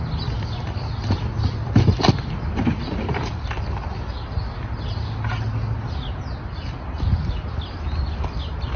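Gear being unloaded from a car's hatchback: two sharp knocks close together about two seconds in, then lighter knocks and handling noises, over a steady low hum.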